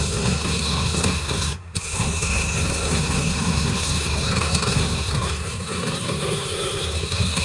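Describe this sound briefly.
Wood-turning chisel cutting a spinning wooden vase blank on a lathe.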